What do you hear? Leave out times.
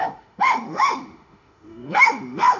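Miniature schnauzer barking at a chipmunk it is hunting.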